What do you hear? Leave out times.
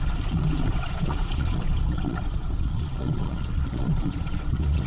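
Water splashing and gurgling along the hull and outrigger floats of a Hobie Tandem Island sailing kayak under way, with many small irregular splashes. A steady low rumble of wind on the microphone runs underneath.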